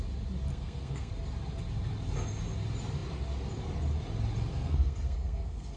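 A low, steady rumble in the background, swelling slightly about two-thirds of the way through, with a few faint ticks.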